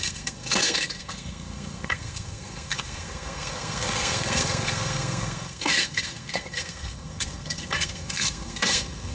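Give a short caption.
Iron tyre levers working a tempo tyre's bead off its steel rim.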